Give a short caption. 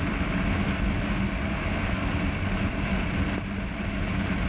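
Honda motorcycle engine running at a steady highway cruise, with wind and road noise; the engine note holds one pitch.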